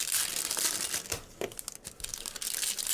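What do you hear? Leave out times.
Foil wrapper of a Panini basketball card pack crinkling in the hands as it is torn open, in a run of sharp, irregular crackles.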